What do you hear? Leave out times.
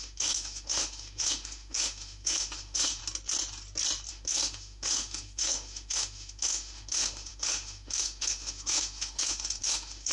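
Black pepper being ground in a hand pepper mill.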